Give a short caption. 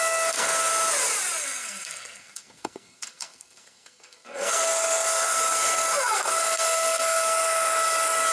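Electric motor of a shoe-crushing machine running with a steady whine while its steel wedge presses into a leather boot.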